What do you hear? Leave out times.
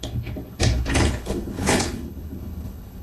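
Yale lock on a front door being unlocked from inside.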